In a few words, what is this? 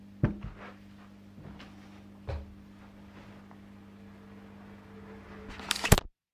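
handling noise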